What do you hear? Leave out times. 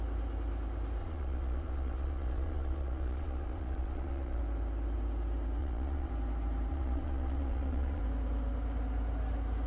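Vaporetto water bus's diesel engine running steadily under way, a constant low drone with a hum over it.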